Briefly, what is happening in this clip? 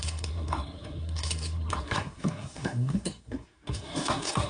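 Sewing machine stitching.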